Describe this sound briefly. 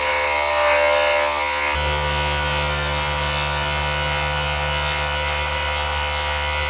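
Electric bench grinder motor running steadily with a buffing wheel polishing metal parts.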